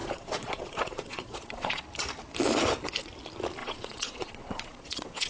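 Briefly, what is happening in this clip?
Close-miked chewing and slurping of thick, spicy stir-fried rice noodles: wet mouth clicks and smacks throughout.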